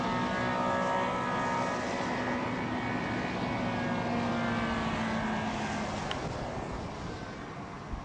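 An engine drones with a steady hum and higher tones that drift slowly down in pitch. The hum drops out about two-thirds of the way in and the sound fades toward the end.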